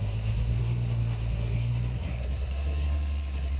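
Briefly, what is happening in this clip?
Heavy diesel truck engines labouring under load as one truck tows a loaded Mitsubishi Fuso up a steep incline on a cable.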